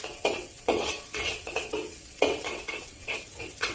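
A metal wok spatula scraping and knocking against a wok in repeated strokes while sliced garlic and spring onions sizzle in hot oil.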